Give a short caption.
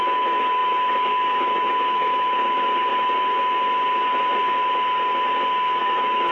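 Steady 1 kHz test tone under heavy static hiss: the repeater has keyed up and is repeating the test set's 1 kHz-modulated signal, injected at about −91 dBm through a 30 dB coupler, right at its receive threshold.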